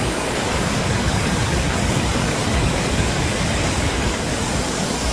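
River in flood pouring over a weir: a loud, steady rush of water.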